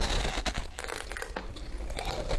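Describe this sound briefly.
Packed shaved ice coated in passion fruit pulp being bitten and chewed, picked up close: a dense, irregular run of crisp crunches without a break.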